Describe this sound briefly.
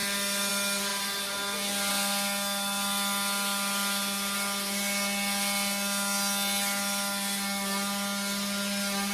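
Powered oscillating bone saw on the surgical robot's arm running steadily, a continuous mechanical buzz, as bone cuts are made for a total knee replacement.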